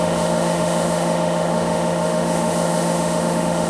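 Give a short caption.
Greenworks Pro 3000 PSI electric pressure washer running under load with a 40° nozzle at about 1900 PSI: a steady, even whine of its brushless motor and pump over the hiss of the water spray.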